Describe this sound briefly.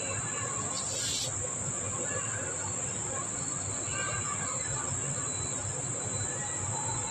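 A steady high-pitched buzz, like insects, runs throughout.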